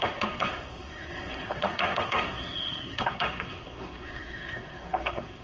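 Light clicks and taps of a glass jar and a rubber fuel hose being handled against each other, in several short runs of sharp ticks.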